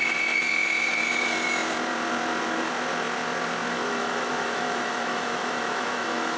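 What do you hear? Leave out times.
Hammer N4400 bandsaw running with a 1/2-inch, 10-teeth-per-inch blade, slicing two thin discs off a segmented wood blank.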